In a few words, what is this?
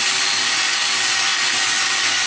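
angle grinder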